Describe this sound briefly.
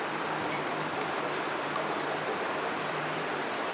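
Steady rushing noise of water circulating through reef aquarium equipment, with a faint low hum that comes and goes.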